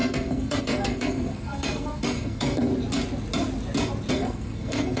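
Metal spatula chopping an egg and vegetable mixture on a flat steel griddle: a quick, irregular run of sharp metallic clacks, about three a second, each ringing briefly off the griddle plate.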